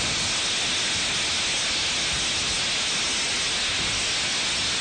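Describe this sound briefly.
Wind rushing over the microphone of a camcorder held out of a moving train's carriage window.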